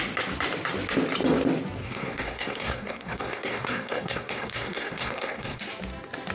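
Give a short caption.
Wire whisk beating a thick batter in a stainless steel bowl.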